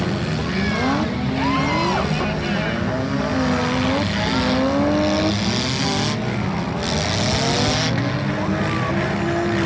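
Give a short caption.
Engines of several gutted compact demolition-derby cars revving hard at once, their pitches rising and falling over one another without a break as the cars accelerate, reverse and ram.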